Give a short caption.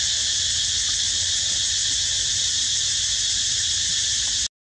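Steady, unbroken chorus of insects buzzing at a high pitch.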